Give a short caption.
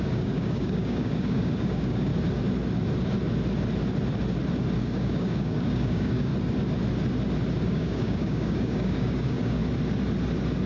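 Cabin noise inside an Embraer E190 airliner in flight: a steady, deep drone of its turbofan engines and the airflow, unchanging throughout.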